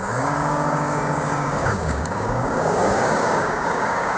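2014 Audi A4 3.0 TDI's turbocharged V6 diesel pulling away hard under launch control. The engine note climbs quickly and holds, drops at a shift of the seven-speed dual-clutch gearbox about two seconds in, climbs again, then fades as the car drives off, leaving a loud steady rushing noise.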